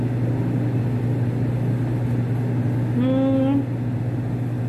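Steady mechanical hum of a running appliance or machine. About three seconds in, a short hummed vocal sound, slightly rising, from the woman who is chewing a mouthful of food.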